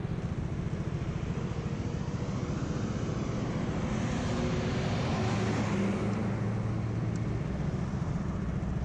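Road traffic noise on a highway, a steady low rumble with a passing car swelling and fading around the middle.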